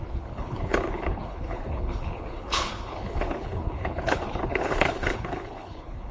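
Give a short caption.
Steady low rumble of riding along a street, with wind on the microphone.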